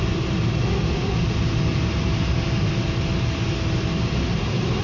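Steady rush of airflow over a LAK17B FES sailplane, heard inside the cockpit, with a faint steady tone underneath.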